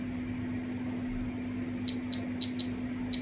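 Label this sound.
dosimeter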